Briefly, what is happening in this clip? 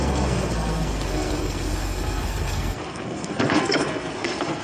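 Steady rain hiss with a car engine's low hum as a taxi pulls over.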